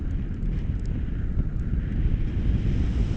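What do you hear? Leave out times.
Wind from a paraglider's flight buffeting the microphone of a pole-mounted camera.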